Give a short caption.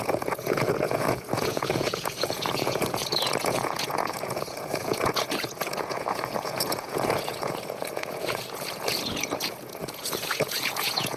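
Underwater sound heard through an action camera's housing.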